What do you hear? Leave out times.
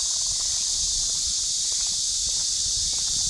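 A loud, steady, high-pitched insect chorus.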